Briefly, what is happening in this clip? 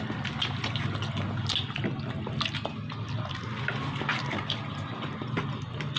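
Wet mouth sounds of eating sauce-coated chicken feet adobo with rice by hand: many small smacks and sucking clicks.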